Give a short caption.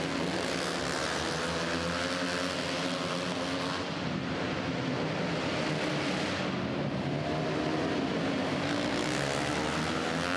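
Flat-track racing motorcycles running hard around the track, several engines at once, their pitch rising and falling as the riders go on and off the throttle through the turns.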